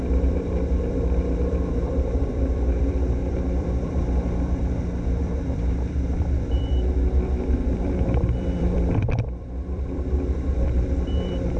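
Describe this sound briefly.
Ski boat engine idling with a low rumble.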